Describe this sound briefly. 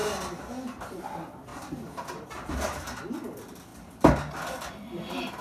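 Two men grunting and straining in an arm-wrestling hold.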